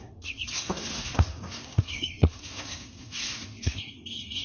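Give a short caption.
Ducklings peeping in short, high calls, with rustling and scuffling in the first part and several sharp clicks.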